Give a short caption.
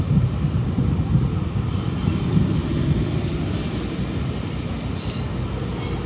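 GO Transit commuter train pulling out of the station, a steady rumble of wheels on rail, with two sharp metallic clicks late on.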